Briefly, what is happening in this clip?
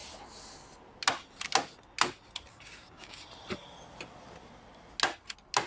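Hand staple gun (tacker) snapping staples into roofing underlay membrane over wooden battens.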